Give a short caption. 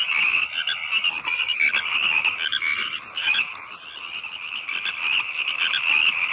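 Frogs calling.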